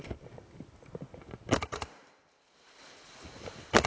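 Gas blowback airsoft gun firing two short, sharp bursts, one about halfway through and one near the end, among lighter clicks and knocks.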